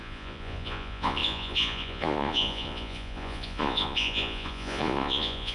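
Tennis rally on a hard court: sharp hits of rackets on the ball and the ball bouncing, with players' footsteps and shoes scuffing on the court between shots.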